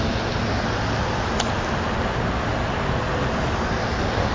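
Steady rushing of water from the pond's spray fountains and waterfall, with one short click about one and a half seconds in.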